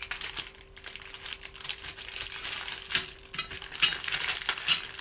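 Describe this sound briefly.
Plastic instant-noodle packet crinkling and crackling as a hand rummages inside it to pull out the seasoning sachets.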